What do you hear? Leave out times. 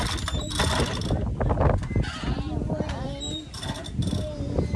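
Wind buffeting the microphone in loud gusts, with children's voices over it.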